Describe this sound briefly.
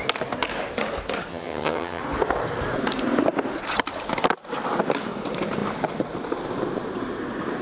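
Skateboard wheels rolling over rough concrete, with sharp clacks of the board striking the ground now and then.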